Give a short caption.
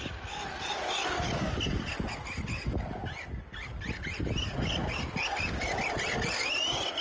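Arrma Senton 3S short-course RC truck's brushless motor and drivetrain whining as it drives fast on asphalt.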